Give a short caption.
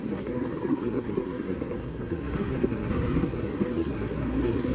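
CSX freight train rolling past, its wheels rumbling and clacking steadily over the rails.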